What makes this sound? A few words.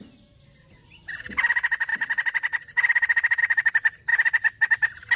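laughingthrush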